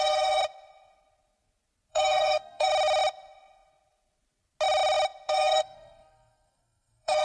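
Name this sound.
ringtone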